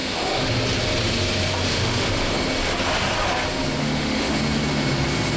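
Aerosol lubricant hissing through a straw nozzle onto a stuck steel hinge for about three seconds, over a steady low workshop hum.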